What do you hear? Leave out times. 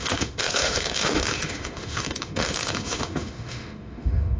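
Trading-card pack wrapper crinkling and tearing as a new pack of basketball cards is opened.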